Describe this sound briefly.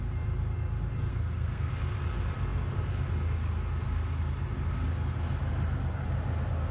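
Approaching freight train led by BNSF diesel locomotives.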